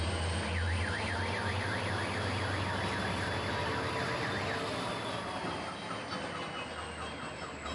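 Car alarm sounding a fast warble, about four swings a second, for around four seconds, then changing to slower repeated sweeps near the end. Under it runs the steady low rumble of the passing freight train's diesel locomotives and cars.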